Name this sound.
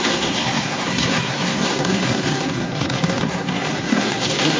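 hail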